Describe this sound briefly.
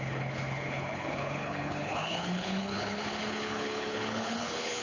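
Turbocharged diesel engine of a John Deere Pro Stock pulling tractor running flat out under load while dragging a weight-transfer sled.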